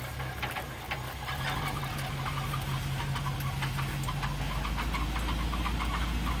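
Pickup truck engine running, heard from inside the cab as the truck moves off. It gets louder about one and a half seconds in, and its note drops and grows heavier about two thirds of the way through.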